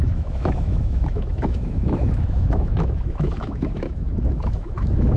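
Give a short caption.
Wind buffeting the microphone over water sounds at a Sea-Doo Fish Pro on open water, a steady low rumble with scattered irregular knocks and clatter.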